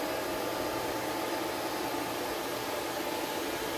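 Cooling fans of running ASIC cryptocurrency miners and the duct fan exhausting their heat, a steady whir with a faint hum underneath.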